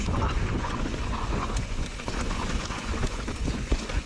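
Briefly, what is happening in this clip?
Mountain bike rolling fast down a dirt trail: steady wind noise on the handlebar-level camera microphone over tyres running on dirt and dry leaves, with many small clicks and rattles from the bike throughout.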